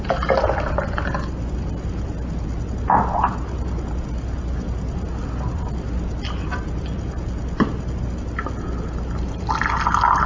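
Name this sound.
pouring water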